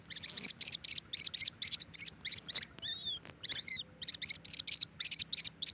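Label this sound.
bird chick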